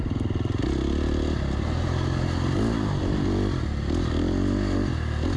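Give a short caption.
Dirt-bike engine running under changing throttle on an enduro trail ride, its pitch rising and falling over and over as the rider works the throttle.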